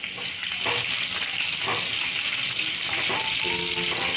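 Sliced onion sizzling in hot oil in a non-stick pan with sesame seeds, curry leaves and garlic, the sizzle growing louder about a second in. A spatula stirs it, tapping the pan a few times.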